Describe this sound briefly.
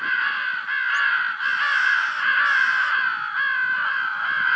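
Many crows cawing at once, a continuous overlapping chorus of harsh caws.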